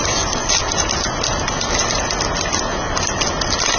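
Glossy trading cards being handled and flipped through by hand: a run of light clicks and ticks as the cards slide and snap against each other, with sharper snaps about two-thirds of a second in and just before the end.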